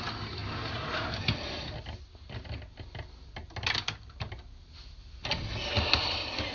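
Hard plastic parts of a DX Kyuranger robot toy being handled: rubbing and rattling with a few sharp clicks as pieces are moved and fitted together, broken by two short pauses.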